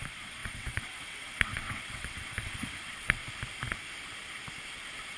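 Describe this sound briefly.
Steady rush of a whitewater mountain creek, with scattered knocks and clicks.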